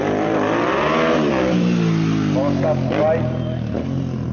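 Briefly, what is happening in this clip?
Motorcycle engine revving up and down as the bike is ridden in stunts, with the chatter of a crowd of spectators underneath.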